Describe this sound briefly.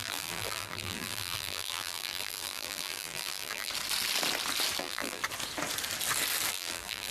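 Plastic and paper packaging crinkling and rustling as a mailer bag and a padded envelope are handled and opened.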